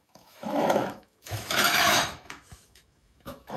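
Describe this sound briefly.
Metal twist-off lids being screwed onto glass honey jars: three bouts of twisting.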